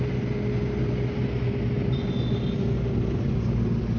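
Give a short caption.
Taxi engine and road noise heard from inside the car's cabin while driving, a steady drone with a constant low hum.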